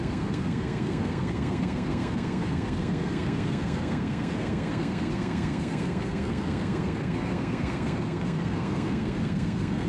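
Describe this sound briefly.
Freight train's covered hopper cars rolling past on the rails: a steady, continuous rumble of steel wheels on track.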